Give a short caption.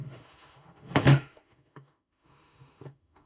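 Plastic cover of a soldering station being worked loose by hand from its clipped-in base: scattered clicks and knocks with soft rubbing of plastic on plastic.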